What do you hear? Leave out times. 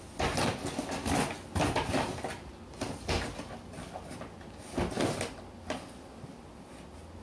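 Paper shopping bag rustling and crinkling as a Norwegian Forest Cat moves and paws inside it. The noise comes in irregular bursts with quiet gaps.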